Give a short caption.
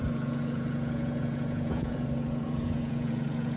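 Nissan Almera N16's 1.5-litre petrol four-cylinder engine idling steadily.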